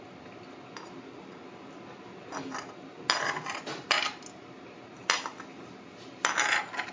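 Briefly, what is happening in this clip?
Scattered clinks and knocks of a ceramic ramen bowl with chopsticks and a spoon, a dozen or so short sharp sounds with quiet gaps between them.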